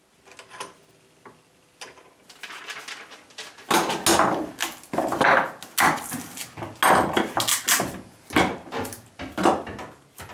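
A hand blade scraping and cutting at the wooden cricket bat, taking off dried glue: a quick run of about a dozen short, sharp scraping strokes lasting about seven seconds, after a few faint clicks.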